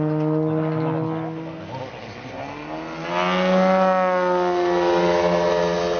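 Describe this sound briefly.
Engine of a radio-controlled model biplane in flight, running at a steady pitch.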